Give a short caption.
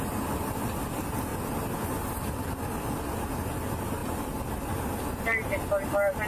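Ford patrol vehicle's engine and road noise heard inside the cabin as it pulls away and accelerates.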